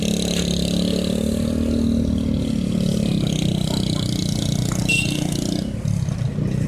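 Vehicle engine running steadily at low road speed, its hum rising slightly about two seconds in and easing off again, over road and wind noise.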